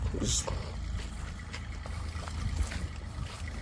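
Wind buffeting the microphone outdoors: a steady low rumble with a few faint clicks.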